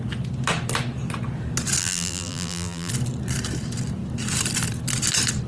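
Costume jewelry being handled on a marble tabletop: scattered light clicks and a brief metallic rustle as a gold-tone heart-link bracelet is picked up. The sharpest click comes a little before the end, over a steady low hum.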